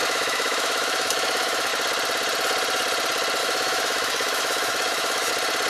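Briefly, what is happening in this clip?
Small engine of a tobacco transplanting machine idling steadily, with a few light clicks over it.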